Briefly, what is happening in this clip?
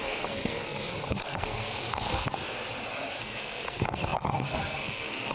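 Onboard-camera sound from a mini RC car crashing and tumbling on a carpet track.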